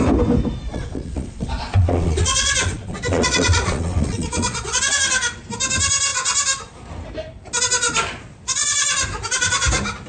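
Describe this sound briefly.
Goat kids bleating over and over, one high, wavering bleat after another with short gaps between them, about twenty calls in all.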